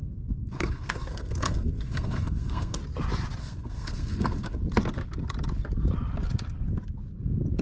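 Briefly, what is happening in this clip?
Irregular clicks and knocks of gear being handled against a plastic fishing kayak, over a steady low rumble of wind on a body-worn camera's microphone.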